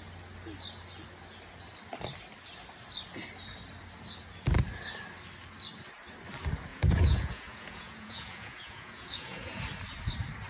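A bird repeating a short falling chirp over and over, a little under a second apart. Two loud thumps about four and a half and six and a half seconds in, and a brief hiss near the end.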